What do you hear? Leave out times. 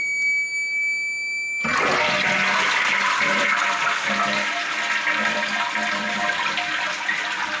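Toilet tank fill valve whistling.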